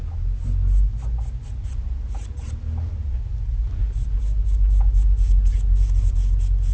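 Paintbrush strokes brushing across a stretched canvas: short scratchy strokes, a few at first, then a quicker, closer run in the second half, over a low rumble.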